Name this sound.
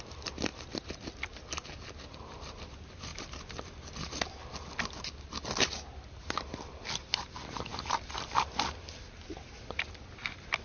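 leaves rustling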